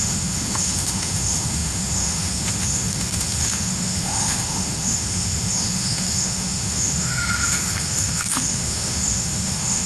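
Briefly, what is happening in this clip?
Steady high-pitched chirring of insects in the grass, with occasional short crinkles and clicks as a young long-tailed macaque handles a plastic snack wrapper.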